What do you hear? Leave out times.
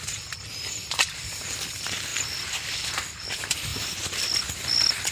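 Leafy branches and bushes rustling, brushing and crackling as someone pushes through dense undergrowth on foot.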